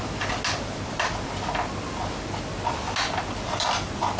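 Irregular sharp clicks and taps as the plastic phone holder mount of a ring light is twisted and fitted into place by hand, with about four louder clicks among fainter ones.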